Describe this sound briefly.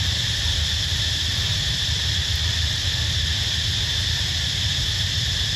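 Steady chorus of forest insects, a continuous high drone that does not change, over a low steady rumble.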